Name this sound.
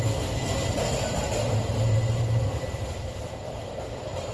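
streetcar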